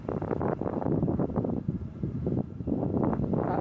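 Wind buffeting the microphone in loud gusts, easing briefly a little past the middle.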